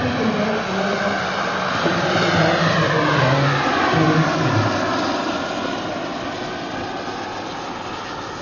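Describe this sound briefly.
Turbine-powered scale model Mil Mi-24 helicopter in flight, its turbine whine and rotor sound running continuously.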